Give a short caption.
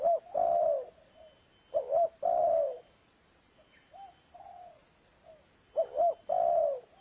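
Spotted dove (tekukur) cooing.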